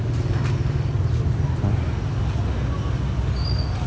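Steady low rumble of background motor traffic.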